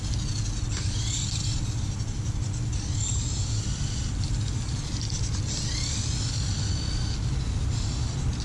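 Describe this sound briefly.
Tamiya Dual Rider RC trike's small electric motor and gears whining, rising and falling in pitch again and again as it speeds up and slows around the course, heard over a steady low rumble.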